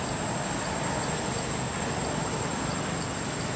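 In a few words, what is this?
ambient noise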